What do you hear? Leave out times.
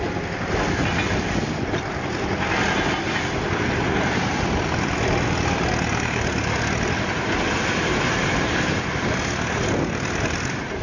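Erie steam shovel at work.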